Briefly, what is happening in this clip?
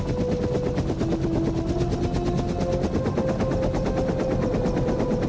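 UH-1 Huey helicopter rotor chop: the blades beat in a fast, steady pulse, with a wavering higher whine over it.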